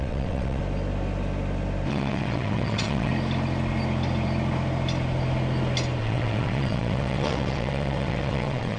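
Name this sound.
tractor engine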